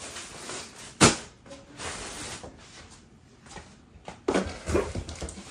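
A single sharp knock about half a second in, then softer thumps and shuffling of footsteps in slides on a carpeted floor near the end.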